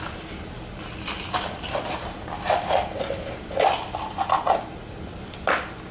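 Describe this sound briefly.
Plastic Easter egg being handled and opened: a series of sharp plastic clicks and knocks.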